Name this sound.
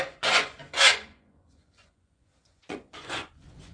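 trowel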